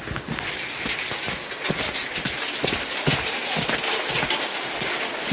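Footsteps of a person walking over grass and earth: soft, uneven steps about one a second.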